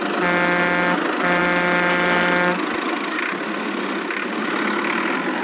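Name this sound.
car horn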